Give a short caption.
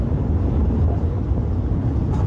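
Passenger train running on the rails, a steady rumble with wheels clicking and knocking over rail joints, heard from an open carriage window.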